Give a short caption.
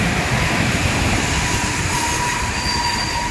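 PKP Intercity passenger coaches rolling past along a station platform, a steady wheel-on-rail rumble.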